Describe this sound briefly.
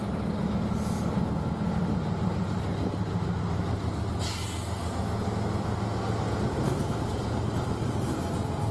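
Norfolk Southern diesel freight locomotives passing close, led by a GE Dash 9-44CW.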